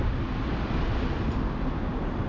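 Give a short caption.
Car driving along, with a steady, heavy low rumble of road and wind noise on the microphone.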